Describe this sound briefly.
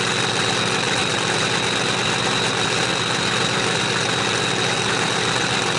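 A supercharged drag-racing engine idling steadily in the pits, with a steady high tone over it.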